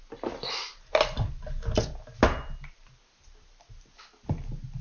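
Unpacking noise: knocks and thunks as a mobile two-way radio unit and its handheld microphone on a coiled cord are lifted out of the box and set down on a cloth, with a short rustle of packaging just under a second in.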